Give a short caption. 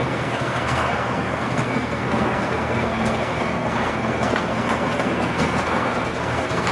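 Gauge 1 live-steam model locomotive pulling three coaches along the track: a steady running noise with a low hum, broken by scattered clicks of wheels over the rail joints.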